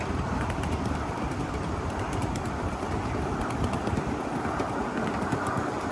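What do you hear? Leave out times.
A 1/8-scale ridable live steam train running along its track: a steady rumble and clatter of the wheels on the rails, with scattered light clicks.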